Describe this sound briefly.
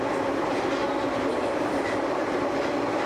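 Hawker Siddeley H5 subway car running through a tunnel, heard from inside the car: a loud, steady rumble of wheels on rail with a motor whine that slowly rises in pitch.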